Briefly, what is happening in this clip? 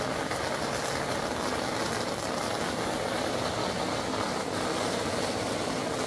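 Strings of red firecrackers laid out in a carpet on the road going off all at once in a dense, unbroken crackle of rapid bangs, loud and steady.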